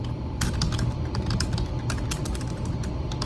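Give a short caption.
Typing on a computer keyboard.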